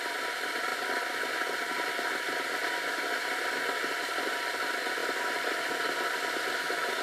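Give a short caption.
A small motor or fan hums steadily, with a few fixed whining tones that do not change.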